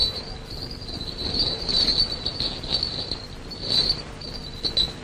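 Insects chirring in a steady high-pitched drone that swells and fades, with a few soft knocks.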